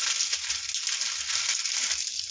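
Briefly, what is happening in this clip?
Sausages (smokies) sizzling in hot oil in a frying pan, the frying hiss getting louder as more sausages go in. Occasional sharp knocks and clicks from the sausages and metal tongs against the pan.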